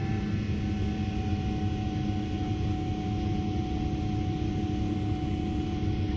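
Boeing 777-300ER's GE90-115B turbofan heard from inside the cabin during the climb after takeoff: a loud, steady rushing noise with a constant tone running through it.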